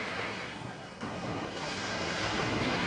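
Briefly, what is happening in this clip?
Ocean surf washing on a shore.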